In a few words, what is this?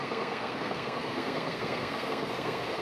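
train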